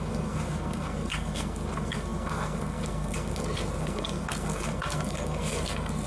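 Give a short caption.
Mukbang eating sounds: two people chewing pork and rice with their mouths, giving scattered wet smacks and clicks, over a steady low hum.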